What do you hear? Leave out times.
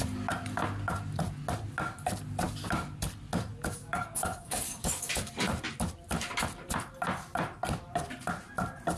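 Wooden pestle pounding chili paste in a heavy mortar.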